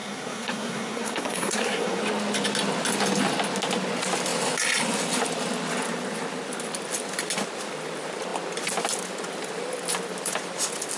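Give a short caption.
Small plastic parts of a 1:6 scale M82A1 model rifle clicking and tapping as they are handled and fitted together.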